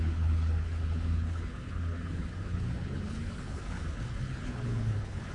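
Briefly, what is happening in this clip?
Road traffic on a slushy city street: a loud, steady engine rumble from vehicles close by at a crossing.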